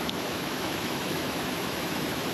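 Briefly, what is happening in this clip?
Mountain stream water rushing steadily over rocks.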